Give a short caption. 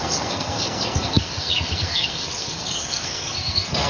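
Many birds chirping and singing over a steady outdoor hiss, as in a morning chorus.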